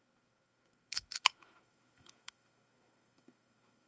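Computer mouse clicks while switching between applications: three sharp clicks in quick succession a little over a second in, then a single click and a few faint ticks.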